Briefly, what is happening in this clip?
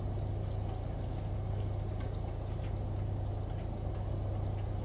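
Front-loading washing machine in its wash cycle, the drum tumbling laundry through water. Water sloshes over a steady low hum.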